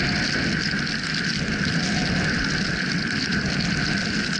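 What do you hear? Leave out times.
Skis hissing through deep powder snow, with a continuous rush of air noise on the camera's microphone.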